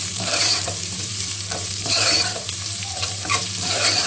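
Chopped vegetables being stir-fried in oil over a high flame: a metal spatula scrapes and tosses them in a nonstick pot about twice a second over a steady sizzle.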